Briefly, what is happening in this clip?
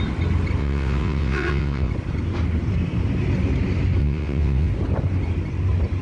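Auto rickshaw engine running as it drives through traffic, heard from inside its open cabin.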